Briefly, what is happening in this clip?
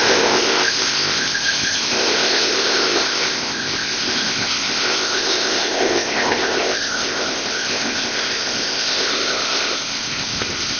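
Vertical band saw sawing lengthwise through a log.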